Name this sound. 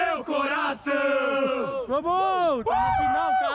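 crowd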